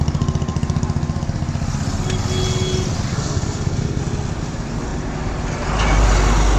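A motor vehicle's engine running with a steady pulsing beat that eases over the first few seconds, then a louder low rumble swells in about six seconds in.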